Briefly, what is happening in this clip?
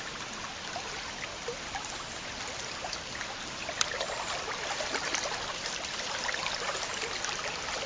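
Shallow river water running and rippling.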